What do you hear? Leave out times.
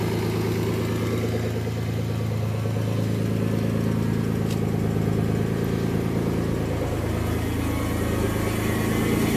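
Ford Cosworth 2.9 24V V6 engine idling steadily.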